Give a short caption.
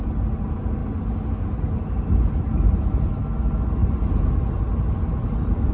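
Semi-truck engine and road rumble heard from inside the cab while cruising on the highway.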